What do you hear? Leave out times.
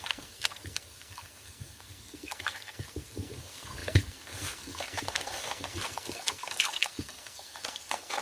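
Hands sloshing and groping in shallow muddy water to catch fish, with small irregular splashes and clicks.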